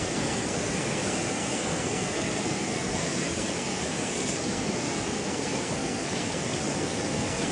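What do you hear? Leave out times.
Steady rush of ocean surf breaking and washing up the beach, mixed with wind.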